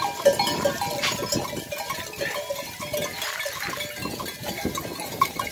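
A herd of goats walking past on gravel: many hooves shuffling and crunching, with metal bells clinking among them.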